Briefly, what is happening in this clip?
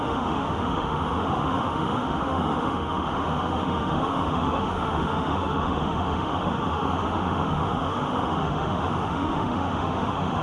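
Vintage brass gasoline blowtorch burning, its pressurised flame giving a loud, steady rushing hiss.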